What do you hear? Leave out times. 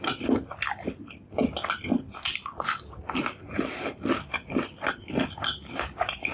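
Close-up crunching bites and wet chewing of syrup-soaked shahi jilapi (jalebi), eaten by hand, in an irregular run of crisp crackles and smacks.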